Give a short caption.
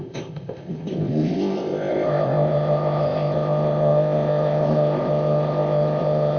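WM210V bench lathe started up: a couple of clicks.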